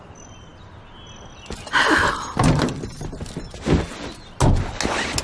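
Pickup truck door being opened with a clunk of the handle and latch, then shut with a thud about two seconds later, with a few lighter knocks in between.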